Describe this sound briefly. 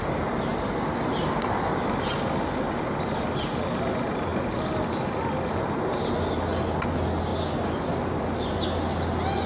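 Birds chirping: many short, high chirps throughout.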